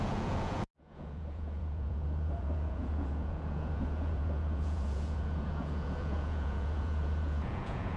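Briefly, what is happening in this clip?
Railway noise in three abruptly cut clips: first loud broad train noise.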